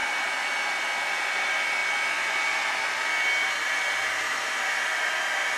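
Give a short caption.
Revlon One Step hot-air brush dryer running steadily, a loud blowing hiss with a thin high motor whine.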